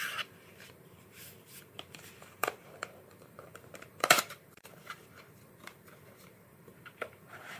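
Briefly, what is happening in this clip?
Paper handling on a tabletop.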